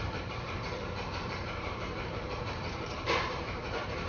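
Steady background hiss with a low hum, and a short rasp about three seconds in as athletic tape is pulled off the roll during ankle taping.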